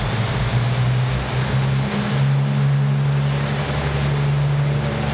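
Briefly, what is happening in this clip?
New York City Subway train pulling out of a station: a steady low motor hum over the rumble of wheels on rail.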